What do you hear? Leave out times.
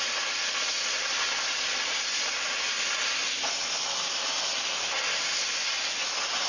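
Early-model Plas-Mate CNC plasma cutter's torch cutting metal plate: the plasma arc and its air jet give a loud, steady hiss.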